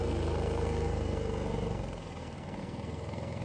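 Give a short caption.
A small boat's engine running steadily under way.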